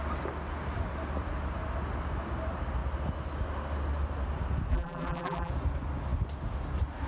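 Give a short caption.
Outdoor city ambience.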